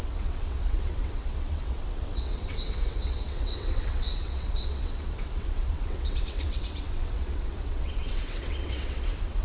Morasko nature reserve, beaver pond - woodpeckers and others
(binaural) a warm, sunny day in the forest. even though it's february many birds are active. beak knocking of the woodpeckers spreads around the forest.